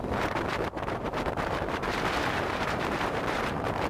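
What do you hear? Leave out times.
Steady wind noise on the microphone, with the continuous running of a small boat's engine underneath.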